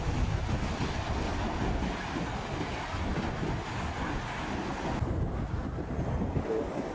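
Wind buffeting the microphone over the steady rush of sea waves at the shore; the high hiss drops away about five and a half seconds in.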